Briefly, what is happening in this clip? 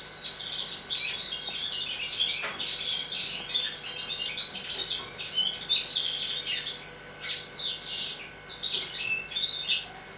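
A flock of small songbirds chirping busily, many short calls overlapping with no pause.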